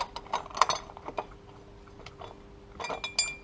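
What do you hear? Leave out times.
Metal parts and tools clinking, tapping and rattling as a steel bracket and its bolt are fitted over the serpentine belt tensioner of a Mercedes M104 engine.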